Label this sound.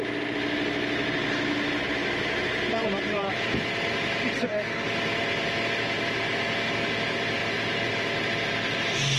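air compressor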